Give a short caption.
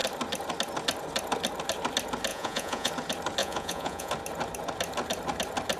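Husqvarna Viking sewing machine stitching a decorative stitch at a steady speed: a fast, even ticking of the needle mechanism that keeps up without a break.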